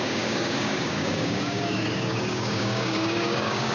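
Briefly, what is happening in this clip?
Dirt-track race car engines running as the cars circle the oval, their pitch rising and falling as they pass and rev through the turns.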